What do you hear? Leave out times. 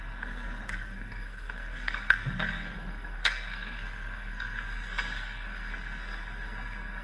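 Ice hockey rink sounds: several sharp cracks of a puck being struck by a stick or hitting the boards.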